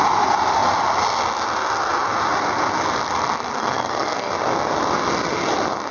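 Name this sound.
jet engine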